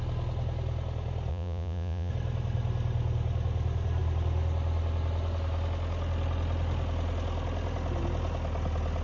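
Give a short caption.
JCB 3DX backhoe loader's diesel engine running steadily with a low, even hum.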